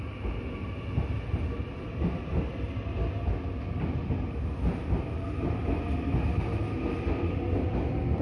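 Meitetsu 9500 series electric train pulling out past the platform, its wheels clattering over the rail joints and the noise growing louder as it gathers speed.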